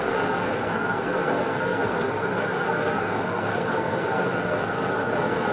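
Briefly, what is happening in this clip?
Steady drone of a small propeller airliner's engines and propellers heard from inside the cabin during the landing approach, a constant hum with a thin high whine running through it.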